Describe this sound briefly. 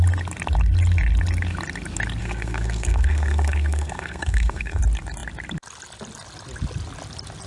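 Water splashing and trickling with many small clicks, over heavy low rumbling that comes and goes.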